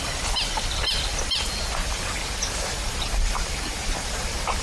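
A bird calling faintly: four short, high notes about half a second apart in the first two seconds, then a few fainter scattered notes, over a low rumble.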